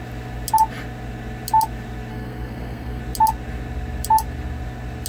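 Yaesu FTDX10 transceiver's touchscreen keypad beeping at each key press as a frequency is keyed in. There are five short, mid-pitched beeps, each with a light tap, about a second apart with a longer pause after the second.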